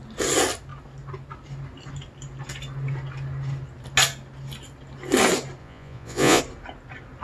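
Thick udon noodles being slurped from hot broth: several short, loud slurps, with gaps between them.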